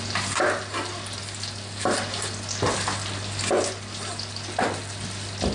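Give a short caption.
Chef's knife cutting through an apple, onion and plums on a wooden board: irregular knocks of the blade striking the board, in quick clusters, over a steady low hum.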